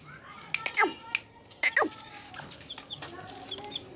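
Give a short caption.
Small bantam chickens clucking.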